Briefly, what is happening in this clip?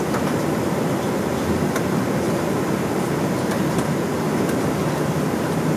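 Cabin noise inside an Airbus A380 taxiing after landing: a steady low rumble of the engines and the rolling aircraft, with no speech.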